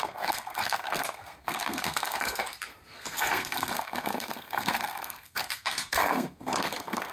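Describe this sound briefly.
Bursts of rustling and scratching as a wand toy is swished and dragged over tatami mats and a cat pounces and scrabbles after it.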